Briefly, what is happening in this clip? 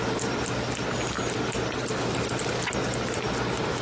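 Young rabbit chewing a raspberry with wet smacking noises: a rapid, irregular run of small sharp clicks, over a faint steady hum.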